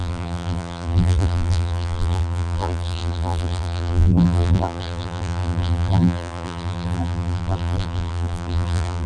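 Chicks with a hen, peeping in short, scattered high calls. There are two low thumps, a loud one about four seconds in and a smaller one about six seconds in.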